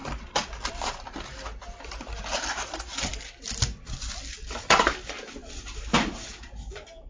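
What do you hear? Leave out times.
Cardboard trading-card blaster boxes being torn open and handled by hand: tearing cardboard and crinkling plastic wrap, with many small clicks and taps and a few sharp louder snaps.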